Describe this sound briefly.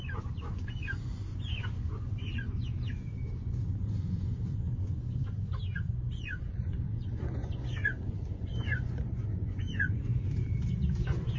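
Two-month-old chicks peeping.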